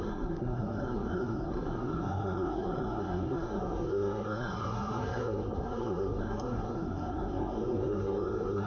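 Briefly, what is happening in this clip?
Micro sprint car engine heard from inside the cockpit.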